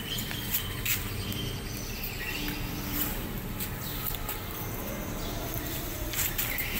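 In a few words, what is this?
animal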